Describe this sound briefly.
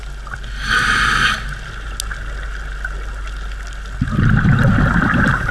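Scuba diver breathing through a regulator underwater.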